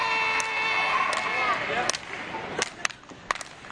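A man's long shout held on one pitch, trailing off just under two seconds in, followed by a few scattered, sharp handclaps.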